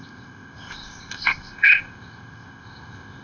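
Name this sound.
bulbul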